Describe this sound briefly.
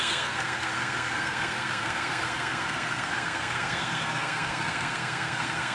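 Diesel engine of a Komatsu PC130 hydraulic excavator running steadily while it digs, joined by a six-wheel dump truck's engine.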